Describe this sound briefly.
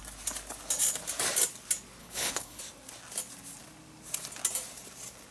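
Leather lace being threaded and pulled tight through the palm of a leather baseball glove.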